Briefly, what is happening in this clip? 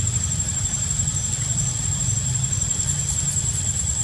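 Steady high-pitched insect buzz.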